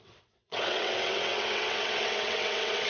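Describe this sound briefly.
Table-mounted Worx barrel-grip jigsaw switched on and off at its no-volt-release switch with sharp clicks. A short run spins up and dies away.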